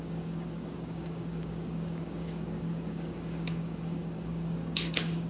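Small miniature-kit pieces handled on a cutting mat: faint scattered clicks and light rubbing, with one sharper click about five seconds in, over a steady low hum.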